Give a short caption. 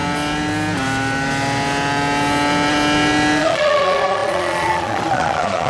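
Formula One car's V10 engine at full throttle, its pitch climbing steadily and dropping back at each of three upshifts.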